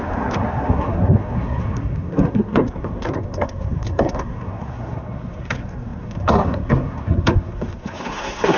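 Scattered knocks and clicks of a van's rear doors being opened and gear inside being handled, one sharp knock every second or so. Near the end a steady rattle of loose ice sets in.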